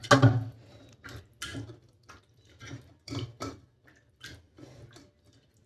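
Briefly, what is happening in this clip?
Soft, cooked bottle gourd being mashed with a perforated potato masher in an aluminium pressure cooker.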